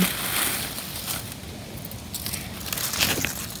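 Dry fallen leaves crinkling and rustling faintly as they are gathered by hand and dropped into a small plastic toy basket, in a few scattered crackles mostly in the second half.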